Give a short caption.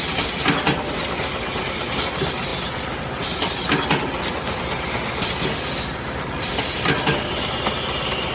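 Automatic paper tube curling machine running in a steady cycle.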